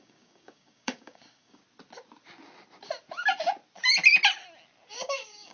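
Baby girl laughing in a run of short bursts, loudest about three and a half seconds in, after a single sharp knock about half a second in.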